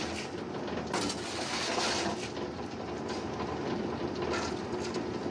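Diesel-powered automatic concrete mixer running with a steady rumble and rattling clatter. Wet concrete slides off a metal chute into a steel wheelbarrow near the start, with scattered knocks.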